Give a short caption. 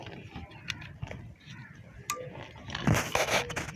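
Handling noise as an Ethernet cable is plugged into a small plastic PoE adapter.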